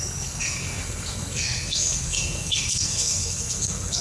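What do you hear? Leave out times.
Birds chirping: a scattered series of short, high chirps and squeaks against a steady faint background hiss.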